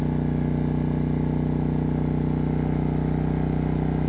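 Maxpeedingrods MXR3500 inverter generator's engine running steadily under load, powering air fryers, with an even drone that holds constant speed.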